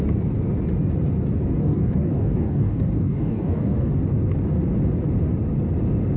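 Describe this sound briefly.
Steady low rumble of an airliner cabin in flight, the engine and air noise heard from inside.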